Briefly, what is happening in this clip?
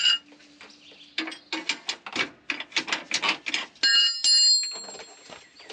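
Irregular metal clinks and clicks of hand tools and hardware at a van's rear shock lower mount on the axle.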